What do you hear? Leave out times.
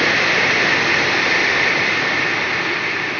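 Shinkansen bullet train running past on a viaduct.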